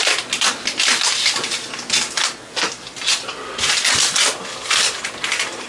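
Small foil seed packets crinkling and clicking as they are handled and set down on a wooden desk: a quick, irregular run of crinkles and light taps.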